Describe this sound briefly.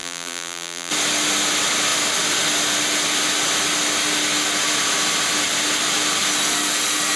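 Vertical log band saw (round-log resaw machine) running, a steady whirring hum with one constant tone throughout.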